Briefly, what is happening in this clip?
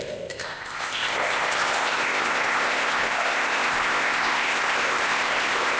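Audience applauding.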